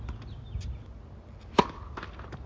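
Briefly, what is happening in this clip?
Tennis serves.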